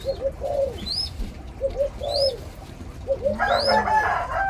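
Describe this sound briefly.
Birds calling without a break.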